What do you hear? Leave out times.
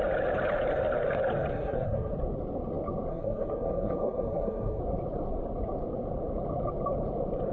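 Steady rushing noise of a swimming pool heard underwater.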